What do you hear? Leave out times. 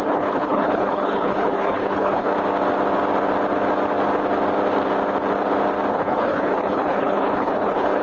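Tandem paramotor trike's engine and propeller running in flight at a steady, unchanging throttle: a continuous drone.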